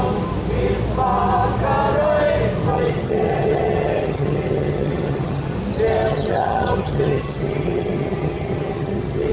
recorded from the distance not so far from the flags plopping in the wind
Utena, Lithuania, 16 June 2012, 17:15